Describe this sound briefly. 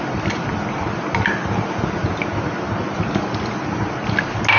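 Yogurt-and-onion paste being emptied from a jar into a pot of paya broth: faint wet liquid sounds with a few small clicks.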